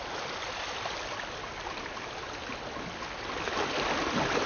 Shimen Dist., New Taipei City - The sound of the waves